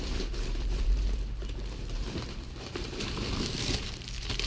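A plastic bag crinkling and rustling as it is handled, loudest from about three seconds in.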